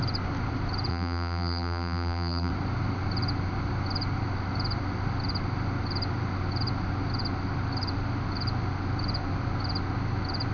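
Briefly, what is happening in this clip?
Steady low electrical hum and hiss from a trail camera's microphone.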